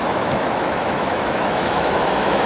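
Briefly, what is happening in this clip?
City street traffic.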